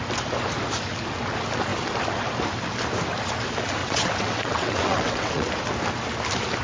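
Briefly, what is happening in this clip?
Ocean surf and wind.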